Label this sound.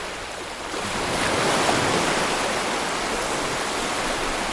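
ocean waves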